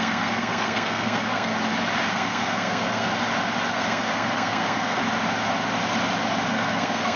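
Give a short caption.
Sugarcane harvester and haul-out tractor working together: a steady diesel engine hum under the dense noise of cane being chopped and elevated into the bin. It grows louder through the clip.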